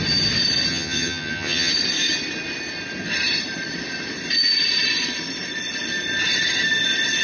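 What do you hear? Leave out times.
Freight train of tank cars rolling past close by, its steel wheels squealing on the rails in high-pitched screeches that rise and drop away again and again.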